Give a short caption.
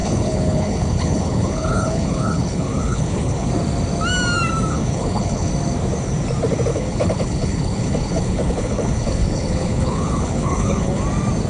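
Baby macaque giving short, high arched contact calls, a baby's cries for its mother: a few single calls, one shrill squeal.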